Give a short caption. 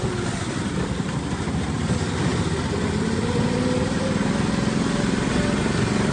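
Off-road buggy's small engine running under way, its pitch slowly rising and falling with the throttle.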